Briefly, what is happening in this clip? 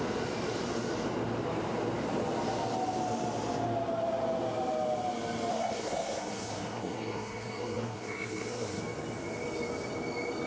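A JR West 221 series electric train braking to a stop at a platform, with steady wheel and running noise.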